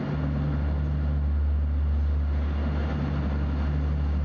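Diesel engines of NYC Subway R156 locomotives running as the work train approaches: a loud, steady low drone with a hum in it, echoing in the underground station.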